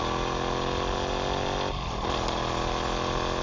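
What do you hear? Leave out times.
Honda VTR250 V-twin running through an LCI Parts short stainless muffler with the baffle fitted, accelerating and shifting up through several gears, with wind rushing past. After a cut.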